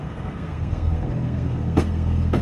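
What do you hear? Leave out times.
Train wheels clicking over rail joints as a train runs along the track, over a steady low rumble.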